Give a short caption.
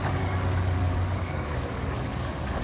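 Diesel engines of heavy earthmoving machinery running and working, the deep engine note rising and falling under load, with frequent clanks and knocks.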